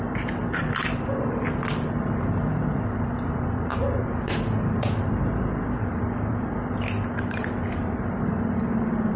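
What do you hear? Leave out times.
Raw eggs being cracked on the rim of a ceramic bowl: a series of sharp taps, several in quick groups, as the shells break.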